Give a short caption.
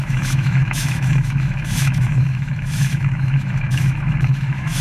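Wind buffeting the microphone of a camera riding on a moving bicycle: a loud, steady rumble, with frequent short rattling clicks from the bike over the path.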